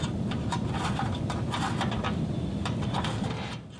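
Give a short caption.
Small clicks and taps of hands handling a sheet-metal chassis cover and turning its fastening screw by hand, over a steady low hum.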